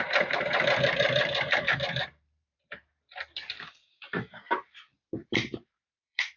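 Industrial sewing machine stitching vinyl upholstery: a fast, even run of needle strokes over the motor's hum for about two and a half seconds, then it stops. A few sharp clicks and snips follow as shears cut the thread near the end.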